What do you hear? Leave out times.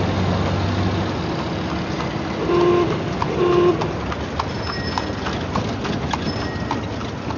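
Period street ambience of a 1920s city square from a film soundtrack: old motor cars and buses running, with horses' hooves clip-clopping.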